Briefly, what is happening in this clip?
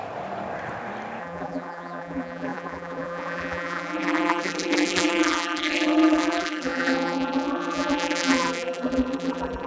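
Sport motorcycle engines revving as the bikes are ridden toward and past on wheelies.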